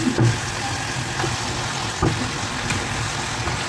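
Raw marinated chicken pieces being laid into a metal kadai of frying onion, tomato and potato: a soft knock about half a second in and another about two seconds in as pieces land in the pan, over a faint steady sizzle.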